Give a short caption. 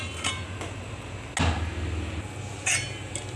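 Steel spoon stirring chopped bilimbi and thick chili paste in a stainless steel bowl.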